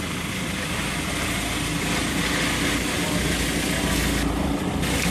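Steady low rumble and hiss of a vehicle engine running, growing a little louder after about three seconds.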